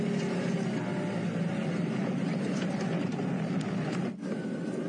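Open safari vehicle's engine running as it drives along a dirt bush track, a steady drone that briefly drops about four seconds in.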